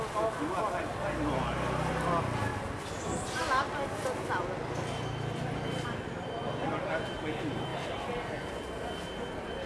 三重果菜市場, Sanchong Dist., New Taipei City - Fruits and vegetables wholesale market
Fruits and vegetables wholesale market, Traffic Sound
Sony Hi-MD MZ-RH1 +Sony ECM-MS907